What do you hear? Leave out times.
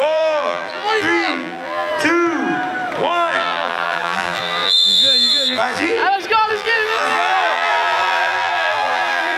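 Voices rising and falling in a crowded hall.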